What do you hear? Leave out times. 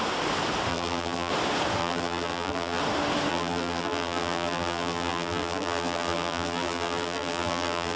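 River in flood rushing past: a steady, even rush of fast floodwater pouring over a dam and through flooded trees.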